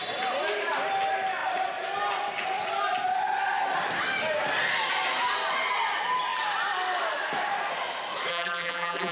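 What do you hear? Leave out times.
A basketball bouncing on a hardwood gym floor during play, under constant overlapping voices of players and spectators echoing in a large hall.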